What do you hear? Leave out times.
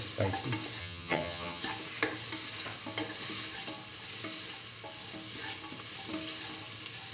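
Diced red and green bell peppers, green chilies and garlic sizzling in oil in a stainless steel pan, with a steady high hiss. They are being stirred, the utensil scraping and clicking against the metal many times.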